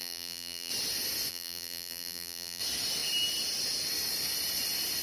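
Steady high-pitched drone of insects, with a short faint chirp a little past the middle.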